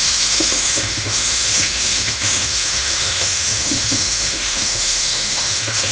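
Kitchen tap running steadily, cold water pouring over freshly boiled lasagna noodles in the sink to rinse them.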